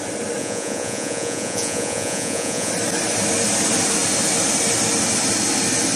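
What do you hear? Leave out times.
Toilet roll bundling machine running: a steady mechanical din with a constant hum through it. The noise drops and turns uneven.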